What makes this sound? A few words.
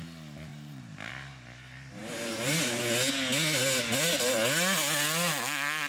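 dirt bike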